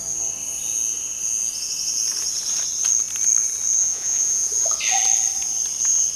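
Rainforest ambience: insects keep up a steady, high-pitched, pulsing chirr, joined about two seconds in by a second, lower insect buzz with a fast rhythm. About five seconds in, a brief animal call sounds at a lower pitch.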